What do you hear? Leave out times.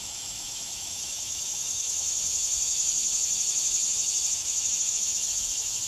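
A steady chorus of insects.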